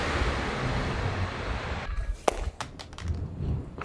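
A rushing whoosh for about two seconds, then a few short sharp clacks: an iPhone 14 Pro dropping onto an asphalt street and clattering across it.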